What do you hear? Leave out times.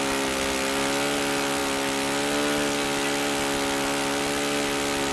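Saito FA-40 four-stroke glow engine swinging an 11x6 propeller, running at full throttle at about 8,200 RPM with a steady high note and prop whir.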